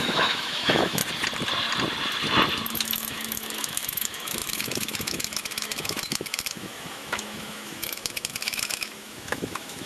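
Irregular metallic clicks and rattles from an engine hoist and its lifting chains while the suspended engine is moved in the engine bay.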